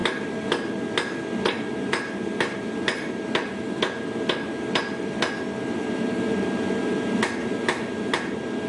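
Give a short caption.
Hand-forging.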